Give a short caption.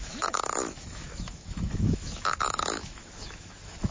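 Sounds from a herd of Kankrej cattle.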